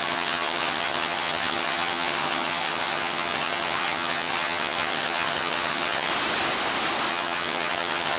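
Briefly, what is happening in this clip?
A rocky mountain creek pouring over small waterfalls and boulder cascades: a steady, full rush of water.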